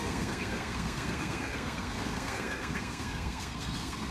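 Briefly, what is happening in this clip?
A low, steady diesel rumble.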